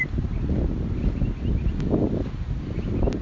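Outdoor background: a steady low rumble of wind on the microphone, with a bird giving a short two-note chirp right at the start and fainter chirps a second or so later.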